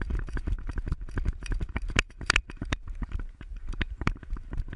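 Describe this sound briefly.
Harness-mounted action camera on a running dog, knocking and rattling irregularly with every stride over heavy low wind buffeting on the microphone.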